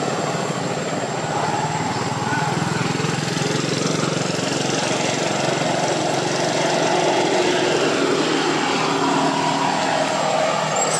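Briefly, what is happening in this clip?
A steady motor drone.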